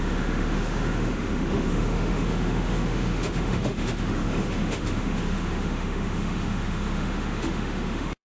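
JCB 3DX backhoe loader's diesel engine running steadily at idle. The sound cuts off suddenly near the end.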